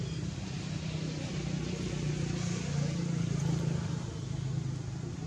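A motor vehicle's engine running with a steady low hum that swells around the middle and eases off, as if passing by.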